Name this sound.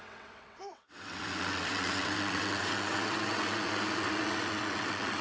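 tractor engine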